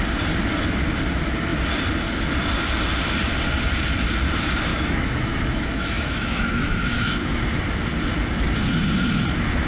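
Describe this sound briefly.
Jet ski engine running steadily at cruising speed, mixed with the rush of water under the hull as it moves along the river.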